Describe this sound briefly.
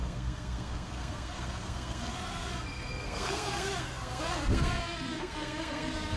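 A motor vehicle engine rumbles low throughout.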